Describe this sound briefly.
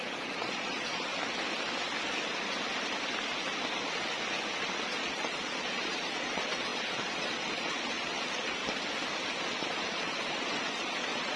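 Steady rain falling on tropical forest foliage, an even dense hiss.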